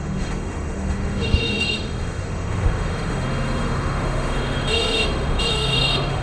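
Street traffic noise with motorbike horns: a short beep about one and a half seconds in, then a quick double beep about five seconds in, over a steady low rumble of passing engines.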